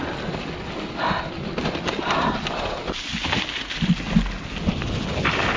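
Mountain bike clattering and bumping as it rolls downhill over a rough forest trail, with irregular knocks from the bike over a steady rushing noise.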